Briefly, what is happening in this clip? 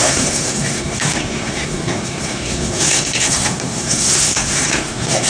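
Vinyl singles in paper and card sleeves being handled.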